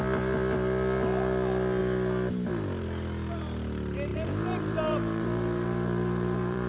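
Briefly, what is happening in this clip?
Engine of a lifted Honda Fourtrax mud ATV running under load as it crawls through deep mud. The revs dip sharply and climb back several times, otherwise holding steady.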